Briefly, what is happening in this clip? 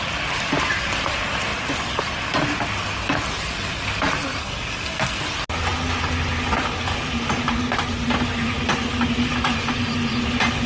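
Chicken pieces sizzling in a nonstick frying pan while being stir-fried with a wooden spatula, with frequent sharp knocks and scrapes of the spatula against the pan.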